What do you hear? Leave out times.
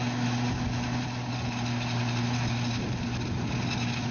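Heavy engine running steadily at a constant speed, a low, even hum with no revving.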